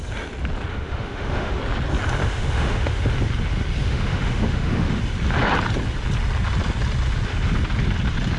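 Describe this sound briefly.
Wind buffeting the helmet camera's microphone as a mountain bike rides fast down a gravel trail, with the tyres rolling and crunching on the loose surface underneath.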